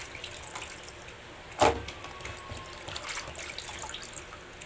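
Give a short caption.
Water splashing and sloshing as hands wash crabs in a basin of water.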